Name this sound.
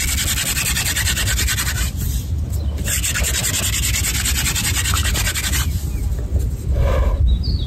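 arrow shaft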